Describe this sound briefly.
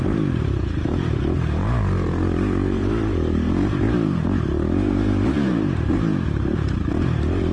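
Enduro dirt bike engine at race pace, heard from a camera aboard the bike, revving up and down constantly, with clatter and scraping.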